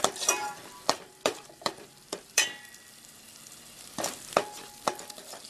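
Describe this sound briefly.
A spoon scraping and knocking against a stainless steel pot while stirring curry-leaf paste frying in oil, with a soft sizzle between the strokes.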